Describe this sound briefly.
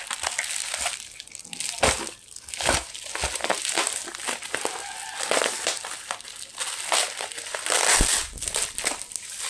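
Plastic bubble-wrap packaging crinkling and rustling as it is pulled open and unwrapped by hand, with irregular sharp crackles.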